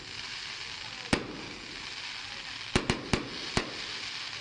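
Aerial fireworks bursting: one sharp bang about a second in, then a quick run of four bangs around three seconds in, over a steady hiss.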